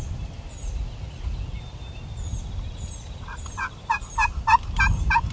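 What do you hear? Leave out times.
Rio Grande wild turkey gobbler gobbling several times.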